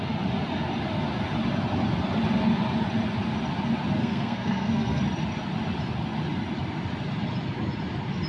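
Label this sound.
freight train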